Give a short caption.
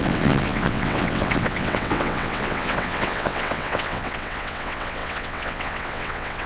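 Applause from a large seated crowd.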